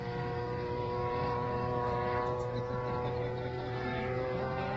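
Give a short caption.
Radio-controlled scale model of the Dormoy Bathtub flying past, its motor and propeller making a steady pitched drone that rises and falls in pitch.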